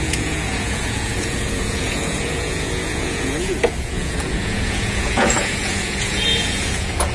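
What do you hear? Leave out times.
An engine running steadily with a low hum.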